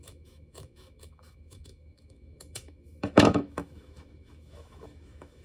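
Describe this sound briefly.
Scissors snipping off the excess edges of sewn denim: a run of short, sharp snips.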